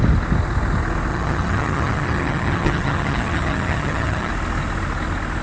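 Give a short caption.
Scania R520's V8 diesel engine idling steadily, with a couple of brief low thumps.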